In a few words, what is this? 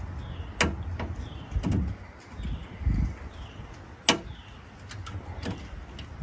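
plastic fasteners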